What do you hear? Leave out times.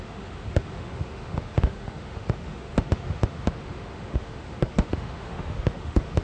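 Fireworks display: a dense, irregular string of sharp bangs and crackles over a steady low rush of the waterfall.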